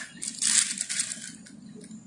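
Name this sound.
paper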